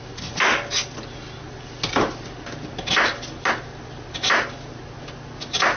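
Kitchen knife chopping raw potatoes into chunks on a flexible plastic cutting board: about seven sharp knocks of the blade on the board, unevenly spaced.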